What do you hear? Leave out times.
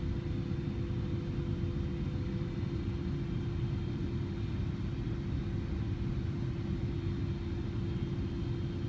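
Boeing 777 cabin noise heard from a window seat during the descent: a steady rumble of engines and airflow with a constant low hum running through it.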